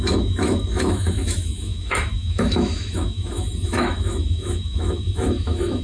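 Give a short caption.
Irregular small clicks and knocks of a screwdriver working the screws of a metal diaphragm fuel pump, and of the pump body handled on a wooden workbench, over a steady low hum.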